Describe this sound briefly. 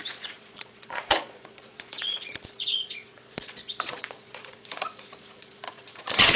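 Small birds chirping, with a few sharp clicks and knocks.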